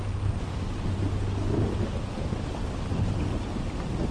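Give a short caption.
Steady rain with low rumbles of thunder that swell now and then, an ambient storm sound bed.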